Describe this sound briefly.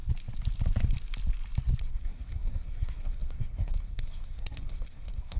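Mountain bike ridden over a bumpy dirt forest trail: a steady low rumble with a dense run of clicks and rattles from the bike as it jolts over the ground.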